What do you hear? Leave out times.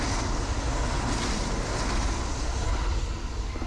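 Kintetsu electric train passing through the station without stopping on the adjacent track.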